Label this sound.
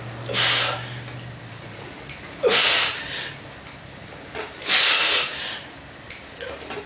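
breathing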